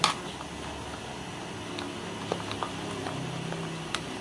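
Metal spoon clicking and tapping against a thin plastic cup while glutinous rice flour mix is stirred: a few sharp clicks at the start, then scattered light taps, over a steady low hum.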